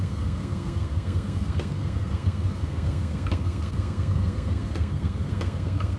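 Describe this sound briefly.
Sliced onions deep-frying in oil in a pot: a steady sizzle over a low hum, with scattered taps of a silicone spatula against the pot as the onions are stirred while browning into birista.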